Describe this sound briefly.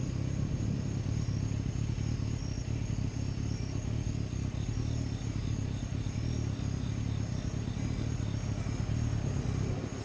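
Steady low rumble of an approaching NJ Transit commuter train hauled by an ALP-46 electric locomotive, with a faint rhythmic high chirping of insects over it.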